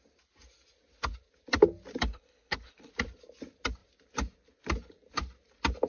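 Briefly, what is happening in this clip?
A hand blade striking and scraping a hard clay earth wall.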